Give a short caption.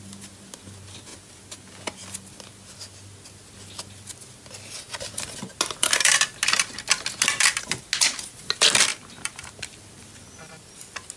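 Small-scale hand work on a smartphone being taken apart.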